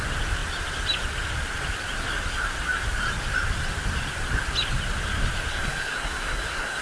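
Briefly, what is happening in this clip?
Wind rumbling on an outdoor nest-cam microphone in a snowstorm, with a steady hiss.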